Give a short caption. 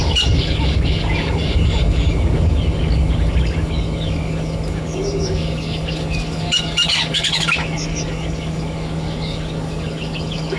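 Many wild birds chirping and calling together in African bushveld.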